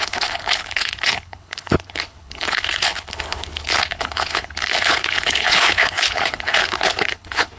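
Foil trading-card pack wrapper being torn open and crinkled by hand: a run of dense crackling rustles with a couple of short breaks, stopping shortly before the end.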